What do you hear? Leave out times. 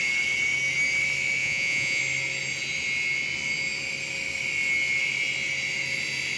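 Angle grinder clamped in a lathe tool post, running steadily with a high whine as its abrasive disc grinds the seat face of a large diesel engine valve turning in the lathe: the valve is being refaced.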